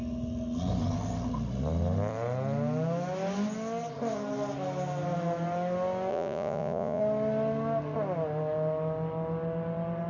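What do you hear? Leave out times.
Drag race car engines launching and accelerating hard, the engine note climbing in pitch and dropping back at each gear change, in two separate runs that each cut off sharply.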